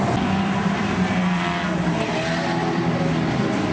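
Racing BriSCA F1 stock cars, their engines running hard together in a steady, loud drone that shifts a little in pitch.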